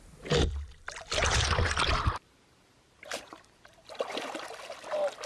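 Splashing in shallow water as a gig is jabbed down at a stingray. There is a sharp splash about half a second in, then a second of heavy splashing, then lighter splashing near the end.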